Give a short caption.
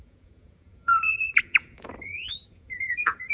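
European starling singing a varied, mechanical-sounding chatter.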